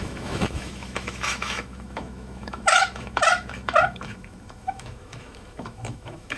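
Plastic and metal clicks and knocks of a one-handed bar clamp being fitted over a glued chair joint and ratcheted tight. Two short, squeaky sounds about two and a half seconds in are the loudest part.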